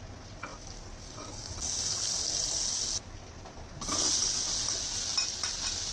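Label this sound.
frying onions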